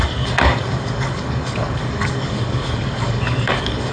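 A few sharp clicks of a fine watchmaker's screwdriver working a stuck train-bridge screw in a Bifora B-91 watch movement: one loud click about half a second in and two lighter ones near the end, over a steady low hum.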